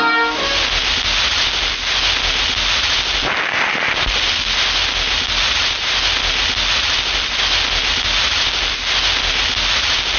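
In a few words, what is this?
hiss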